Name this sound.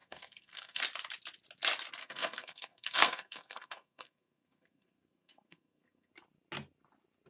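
card pack wrapper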